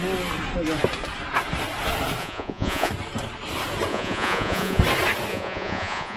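Scraping, rustling and knocks of cavers' oversuits, boots and hands against rock while climbing down a narrow rift, with a few indistinct voices.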